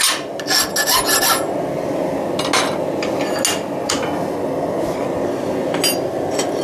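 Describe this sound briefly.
Metal file scraping across a forged steel hasp clamped in a vise.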